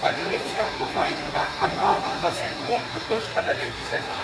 Hühnermarkt, Frankfurt am Main, Deutschland - 14th of August 2018 Teil 2
Walk from the fountain at Hühnermarkt, down the 'Königsweg', where German Kaiser used to walk after they became Kaiser - again several chats, spanish among others and a tourist guide - in the background a construction site, finishing the 'old town-project'.